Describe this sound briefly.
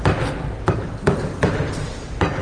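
Knife chopping on a cutting board.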